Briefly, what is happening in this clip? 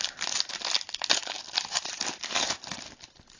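Foil wrapper of a 2011 Panini Contenders football card pack crinkling and crackling as it is handled and opened.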